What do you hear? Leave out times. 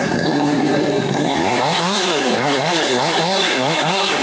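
Husqvarna 550 XP two-stroke chainsaw, fitted with an 8-pin .325 sprocket and full-chisel chain, revved up and down several times.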